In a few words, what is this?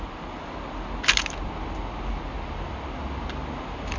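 bird feeder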